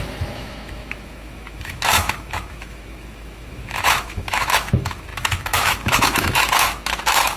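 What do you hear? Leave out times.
Plastic puzzle cube, a Crazy 3x3 Plus Mars, being turned by hand.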